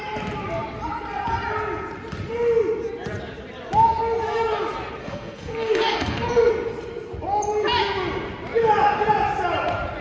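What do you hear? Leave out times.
Basketball game on a hardwood gym floor: the ball bouncing and players' feet hitting the court, with voices calling out across the echoing gym.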